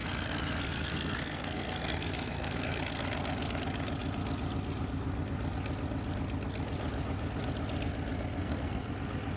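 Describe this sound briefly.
Grumman F8F Bearcat's Pratt & Whitney R-2800 radial engine running at low power while taxiing, a steady deep propeller-driven rumble with a fast even pulse.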